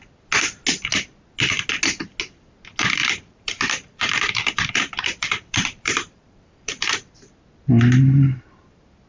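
Typing on a computer keyboard: quick runs of keystroke clicks broken by short pauses. A short hummed vocal sound comes about two-thirds of the way through.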